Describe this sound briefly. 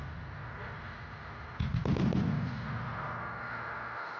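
Aerial firework shells of a starmine barrage bursting overhead: five quick clusters of sharp bangs, each cluster trailing off in a rumble.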